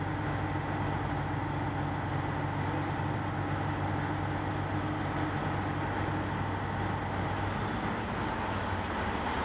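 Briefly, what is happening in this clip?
Tugboat diesel engines running hard under load, a steady drone mixed with churning propeller wash, as the tugs push against the aircraft carrier's hull.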